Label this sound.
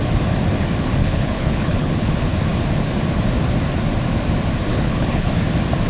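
waterfall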